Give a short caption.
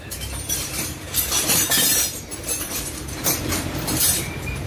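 Metal parts and tools clinking and knocking at irregular moments, over a steady low machine hum.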